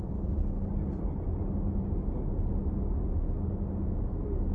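Car driving at speed, heard from inside the cabin: a steady low rumble of engine and tyre noise with a steady low hum under it, cutting in suddenly.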